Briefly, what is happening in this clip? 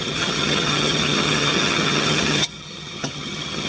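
Backpacking gas canister stove burning under a pot of water, a steady hiss.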